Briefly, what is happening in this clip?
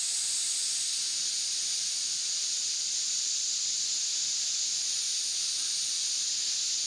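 Torrent of muddy floodwater rushing, heard as a steady, loud hiss.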